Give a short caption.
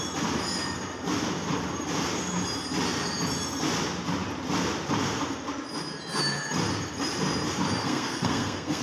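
Drum and lyre corps playing loudly: drums beating under short, high bell-lyre notes, with crowd noise mixed in.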